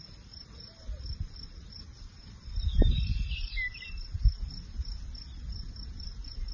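A steady, pulsing insect trill over grassland, with gusts of wind rumbling on the microphone, the strongest gust about two and a half seconds in. A short higher call falls in pitch around the same moment.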